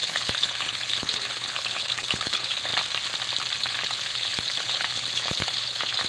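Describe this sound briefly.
Needlefish pieces frying in shallow oil in a metal wok: a steady sizzling hiss with frequent small crackles and pops.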